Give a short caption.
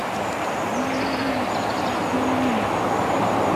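Outdoor ambience at dusk.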